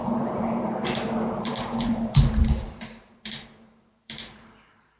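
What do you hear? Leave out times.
Computer keyboard keystrokes and clicks, scattered and separate, about a dozen in all with short pauses between them, over a faint low steady hum.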